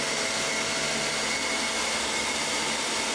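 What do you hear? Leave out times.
Chuwi ILIFE V5S robot vacuum running steadily.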